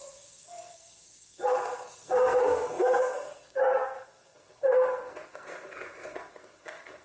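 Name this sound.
dog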